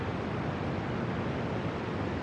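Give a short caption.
Steady rush of ocean surf breaking on the shore, mixed with wind.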